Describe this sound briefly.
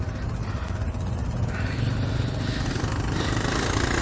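ATV engine running under way, with a few sharp knocks and rattles in the first part.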